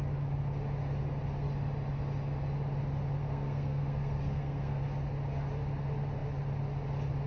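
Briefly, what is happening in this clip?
Double-decker bus's diesel engine heard from inside the bus.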